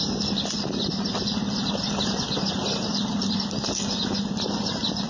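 Hands tearing open a ripe peach to free the stone, giving soft rustles and a few small clicks, over steady high-pitched chirping and a faint low hum in the background.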